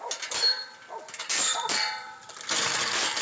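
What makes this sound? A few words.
dog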